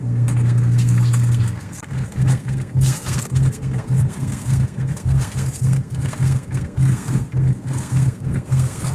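Electric motor of a semi-automatic washing machine humming: steady for about a second and a half, then cutting in and out in quick pulses, about three a second.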